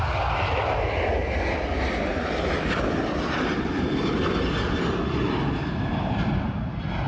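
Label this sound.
jet airliner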